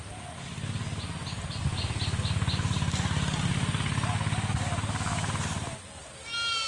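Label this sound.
bleating animal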